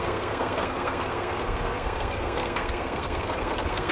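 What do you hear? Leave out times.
John Deere tractor engine running steadily under load as its front-loader grapple drags a tarp of rocks off a trailer, with rocks clattering and knocking as they tumble off.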